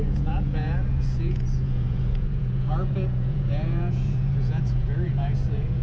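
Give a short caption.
A steady low engine hum, heard from inside the cabin of a 1967 Plymouth Fury III, running at an even level without change.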